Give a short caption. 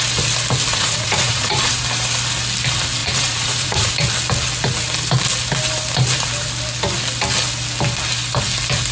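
Shredded beef sizzling in hot oil in a wok, with a wooden spatula stirring and scraping it and knocking against the pan in many short clicks; the meat is being fried until golden brown.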